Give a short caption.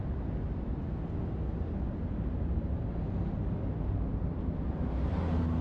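City street traffic: cars and motorbikes driving past on a busy avenue.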